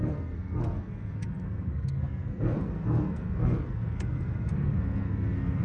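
Dodge Challenger Scat Pack with the 392 V8, heard from inside the cabin while driving at speed: a low engine drone mixed with road noise, growing slightly louder.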